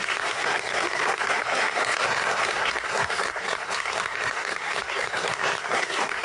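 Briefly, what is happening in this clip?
Audience applauding: a dense, steady round of clapping from a hall full of people.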